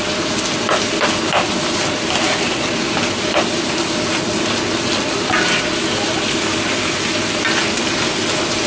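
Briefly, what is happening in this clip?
Ground beef sizzling as it browns in a nonstick frying pan, stirred with a plastic spatula that scrapes and taps the pan now and then.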